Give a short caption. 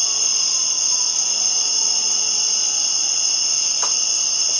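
Crickets chirping steadily in a dense night chorus, pitched high and unbroken throughout.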